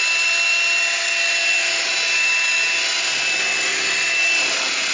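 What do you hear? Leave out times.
Electric hand mixer running steadily, its beaters whipping instant vanilla pudding and milk in a bowl, with a steady motor whine.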